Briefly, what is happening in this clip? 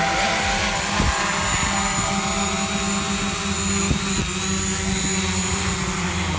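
Small quadcopter drone's propellers whining steadily as it comes down to land.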